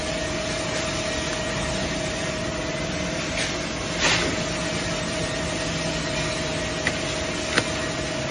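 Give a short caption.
Automatic cling-film fruit tray wrapping machine running with a steady hum and a steady whine, with scattered sharp clicks and snaps over it.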